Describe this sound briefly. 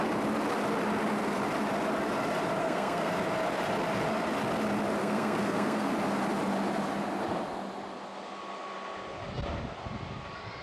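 Keihan 6000-series electric train running through the station at speed without stopping.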